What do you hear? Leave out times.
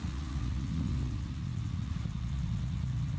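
Ferrari 275 GTB/4's quad-cam V12 running at idle through its quad exhausts, with the throttle blipped several times so the revs rise and fall.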